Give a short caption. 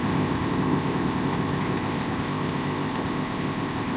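JCB 3DX backhoe loader's diesel engine running steadily while it works its front loader bucket.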